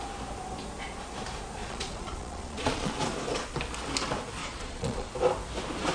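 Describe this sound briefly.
Cardboard shipping box being opened and handled.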